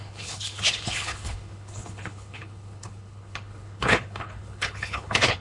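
Paper trimmer: soft clicks and taps as the cardstock is lined up against the rail, then about four seconds in the sliding blade runs along its track, cutting the card, followed by a couple of sharp ticks.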